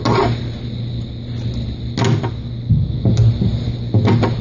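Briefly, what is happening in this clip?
Handling sounds as a wooden craft-stick cross wrapped in yarn is worked by hand on a wooden table: four or five light knocks and clicks.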